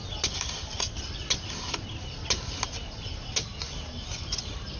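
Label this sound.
digging tool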